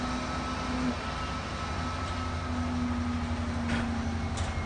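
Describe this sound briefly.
City bus driving, heard from inside at the front of the cabin.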